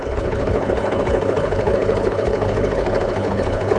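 Usha Janome Excella DLX electric sewing machine running steadily at speed, sewing a zigzag stitch, with a fast, even rattle from the needle mechanism.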